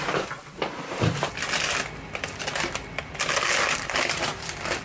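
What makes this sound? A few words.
rustling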